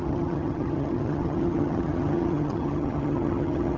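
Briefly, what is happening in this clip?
Steady cabin drone of a jet airliner in flight: engine and airflow noise with a strong low hum and a deep rumble beneath, unchanging throughout.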